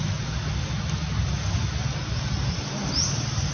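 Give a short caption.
A bird's short, high, rising chirps.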